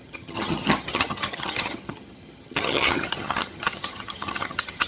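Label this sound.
snack bag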